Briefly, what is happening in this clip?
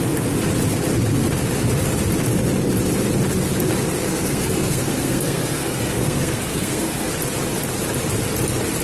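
Heavy tropical downpour on palm and broad-leaved foliage.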